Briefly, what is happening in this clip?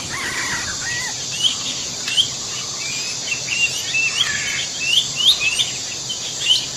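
Many short, quick bird chirps, some sliding upward, scattered over a steady high-pitched insect drone.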